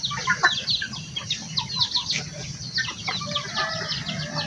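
A flock of free-range village chickens feeding on scattered grain, heard faintly: many quick, high chirps and peeps with a few clucks and a drawn-out call note in the later part.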